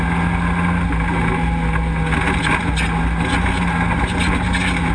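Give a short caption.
Off-road race vehicle's engine running hard as it drives a dirt track, heard from on board.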